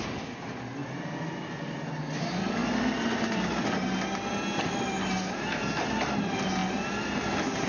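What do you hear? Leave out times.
Peterbilt 320 automated side-loader garbage truck working its hydraulic arm: the engine and hydraulics run with a whine that wavers up and down in pitch as the arm moves a trash cart.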